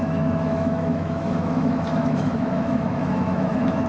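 Interior running noise of an AEG GT8N articulated tram moving at steady speed: a continuous rolling rumble with a steady whine over it.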